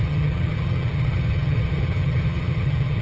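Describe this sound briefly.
Steady drone of engine and airflow noise inside an airliner's flight deck on approach, with a constant low hum underneath.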